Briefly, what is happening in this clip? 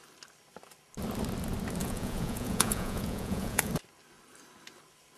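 Wood fire burning.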